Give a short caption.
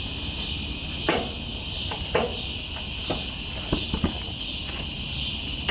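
A loud, steady chorus of night insects trilling, with about seven sharp metal clacks of grill tongs striking the grill grates and a metal roasting pan.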